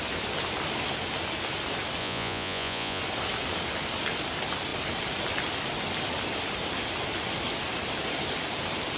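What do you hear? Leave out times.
Heavy rain falling steadily: an even, unbroken hiss of downpour.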